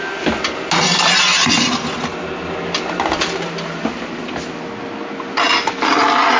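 Kitchen handling noise: scattered clicks and clinks of dishes and trays being moved about, with a longer clattering, rustling stretch about half a second in and another near the end.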